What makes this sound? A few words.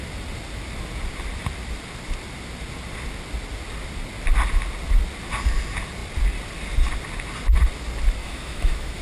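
footsteps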